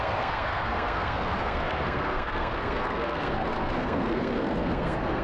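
F-16 Fighting Falcon's jet engine, loud and steady as the fighter passes low and climbs away, its noise sinking lower in pitch in the second half.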